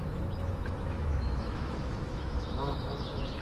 Taplow. Bridge over the Thames. - Taplow. Bridge over the Thames
Rowers on the River Thames passing under the railway bridge (The brick bridge was designed by Isambard Kingdom Brunel and is commonly referred to as 'The Sounding Arch' due to its' distinctive echo).